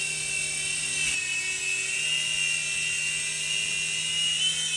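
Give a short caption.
Toy UDIRC infrared RC helicopter's small electric motors and coaxial rotors.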